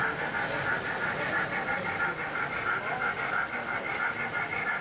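O-scale model train running on the layout: a steady whirring clatter from the rolling wheels and track, pulsing in a regular rhythm a few times a second.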